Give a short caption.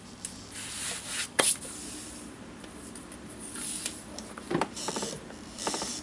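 Leather and hand tools being handled on a wooden lapboard at a shoemaker's bench: a leather welt strip rustles and slides over the board between four sharp knocks and taps.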